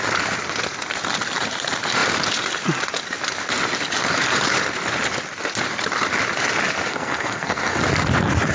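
Coffee bush leaves and branches rustling and crackling close to the microphone, with a few sharp clicks, the sharpest about five and a half seconds in, and a low rumble near the end.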